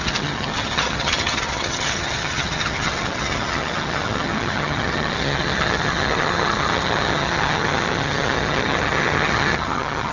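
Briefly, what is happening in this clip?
Steady outdoor town-square ambience: a continuous hiss of traffic and running water.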